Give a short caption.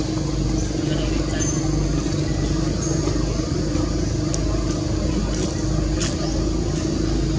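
Steady low engine-like hum and rumble with a constant drone, with a few faint high chirps.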